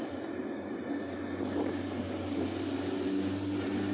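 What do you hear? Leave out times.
Class 180 diesel multiple unit's engines running steadily as it draws away from the platform.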